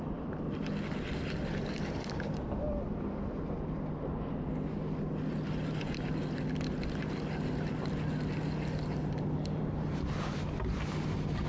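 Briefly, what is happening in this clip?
A boat motor humming steadily under a rushing hiss.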